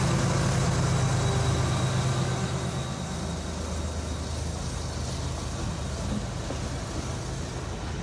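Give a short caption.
CSX freight train led by GE ES44AH diesel-electric locomotives approaching and passing.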